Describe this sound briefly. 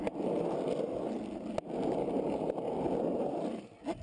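Skateboard wheels rolling on the smooth concrete of a skate bowl.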